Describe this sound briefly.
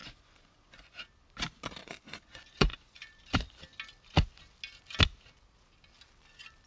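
Steel spade digging into root-filled forest soil.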